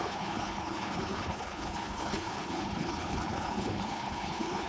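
An engine on board the boat running steadily at idle, a continuous even hum.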